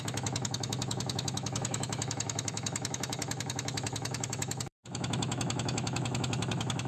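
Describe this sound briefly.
A small motorboat's engine running steadily as the boat cruises, a loud even low hum.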